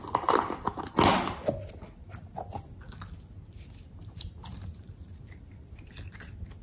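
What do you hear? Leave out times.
Soft modelling clay being squeezed and peeled out of thin plastic tubs, with the plastic crinkling and clicking and the clay squishing, in irregular bursts.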